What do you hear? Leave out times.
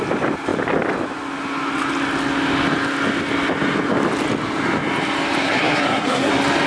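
Small hovercraft engines and propellers droning steadily across the water, holding one pitch.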